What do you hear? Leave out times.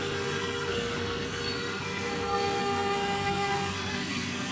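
Spindle of a 4-axis ATC CNC wood router running with a steady high whine while its cutter carves into a wood panel, with the rasp of the cut under it.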